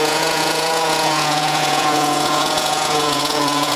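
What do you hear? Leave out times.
Zenoah 27cc two-stroke gas engine of an RC mono hull boat running at a steady high speed.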